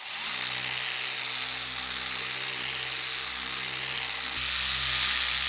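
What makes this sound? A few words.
polisher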